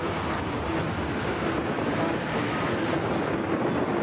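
Steady rushing roar of strong wind, even and unbroken.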